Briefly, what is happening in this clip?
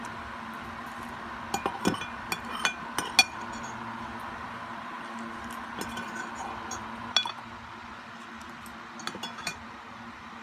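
Metal spoon and fork clinking and scraping against a plate while eating.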